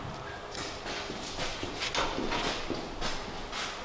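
A series of light, irregular knocks and taps, about two a second.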